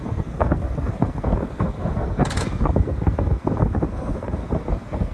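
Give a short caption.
Steady low hum.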